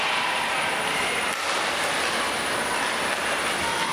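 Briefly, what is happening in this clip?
Ice hockey game in a large, near-empty rink: a steady rushing noise of the arena and skating, with faint distant shouts from players and a few sharp stick-and-puck clicks.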